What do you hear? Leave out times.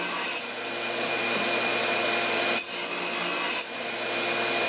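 Radial arm saw with a thin fret-slotting blade running steadily alongside a shop vacuum, cutting fret slots into an ebony fretboard one after another.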